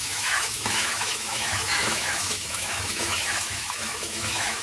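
Ginger-garlic paste and ground spices sizzling in hot oil in a pan while being stirred with a wooden spoon: a steady sizzle with soft scrapes of the spoon.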